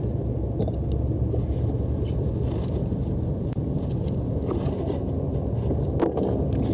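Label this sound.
boat engine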